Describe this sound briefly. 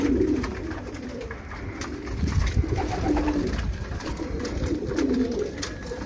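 A flock of racing pigeons cooing continuously, many short overlapping calls at once, while the birds crowd a grain trough to feed.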